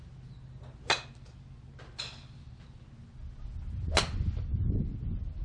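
Golf clubs striking balls off driving-range mats: three sharp cracks, about 0.9, 2 and 4 seconds in. The last is the loudest, a full drive, and under it a low rumble builds over the last two seconds.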